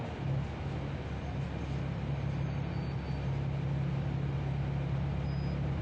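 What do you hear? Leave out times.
Cummins ISL9 inline-six diesel engine of a 2012 NABI 40-SFW transit bus running, a steady low drone.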